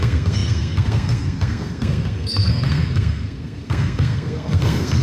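Basketball game play: a ball bouncing on the court in sharp repeated thumps, with short high sneaker squeaks now and then over a steady hum of the gym and players' voices.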